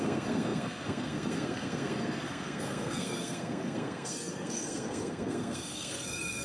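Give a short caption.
Engineering train of rail-mounted track machines (tamping and ballast machines) rolling slowly past, with a running engine and wheel rumble, and high-pitched wheel squeal in two long stretches.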